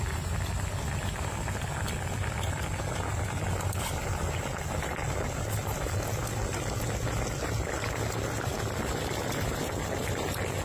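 Dark braising liquid with dried chilies bubbling steadily around a pork leg in a wok, with many small pops and crackles.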